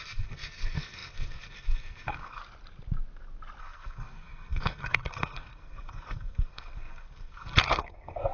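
Irregular knocking and rumbling as a loaded inflatable dinghy is moved over pavement, then water slapping and sloshing at the surface, with a loud sudden splash just before the end.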